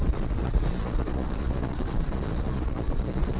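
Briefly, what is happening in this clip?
Wind buffeting the microphone over the steady running of a motorcycle on the move, with a faint high steady whine.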